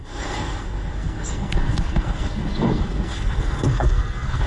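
Low steady rumble aboard a fishing boat, broken by several sharp knocks and clatters.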